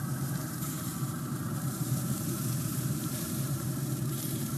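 Steady low mechanical hum of a Pit Boss 700FB pellet grill's fan running during the cook, with a hiss in the highs that swells and fades.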